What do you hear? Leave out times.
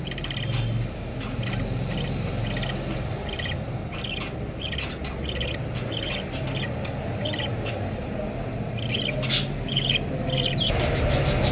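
Budgerigars in a clay-pot nest: bursts of wing fluttering and scuffling against the pot.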